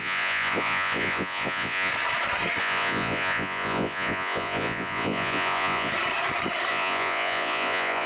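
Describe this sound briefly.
Nils U.S.A. hand ice auger cranked by hand.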